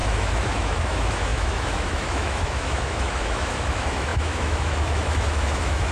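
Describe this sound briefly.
River water rushing steadily past rocks, with wind rumbling on the microphone.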